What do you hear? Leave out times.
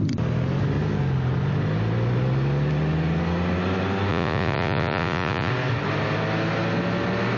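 Motorcycle engine pulling away from a stop.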